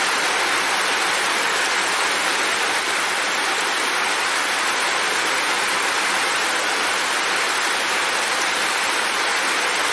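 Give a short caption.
Steady, heavy rainfall: an even hiss with no single drops or other events standing out.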